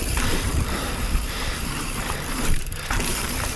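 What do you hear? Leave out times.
Mountain bike riding over dirt: a steady low rumble of tyres on the ground with several sharp knocks and clatters from the bike.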